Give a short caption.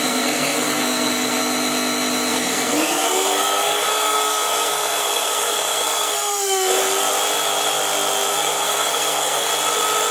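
Small brushed universal motor running fast on an AC supply at overvoltage: a steady high whine, its brushes sparking at the commutator.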